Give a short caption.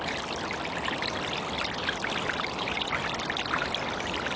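Small, partly frozen stream running under and between ice and snow, a steady trickling flow with many small splashes, recorded through a Rode VideoMic Pro shotgun microphone.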